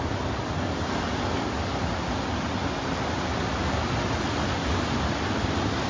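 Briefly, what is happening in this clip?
Heavy surf breaking, with strong wind buffeting the microphone: a steady, dense rushing noise with no let-up.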